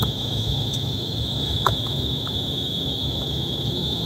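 Crickets trilling steadily at one high pitch, with a single faint click just under two seconds in.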